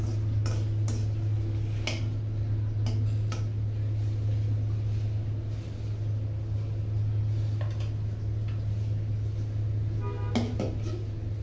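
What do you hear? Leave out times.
Whole dried red chillies frying in hot oil in a wok, sizzling, while a metal spoon stirs them and clicks repeatedly against the pan. A steady low hum runs underneath.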